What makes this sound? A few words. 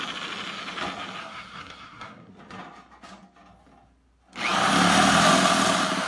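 power shears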